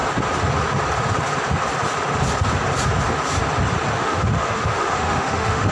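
Steady background noise: a continuous hiss with a faint steady hum and an irregular low rumble.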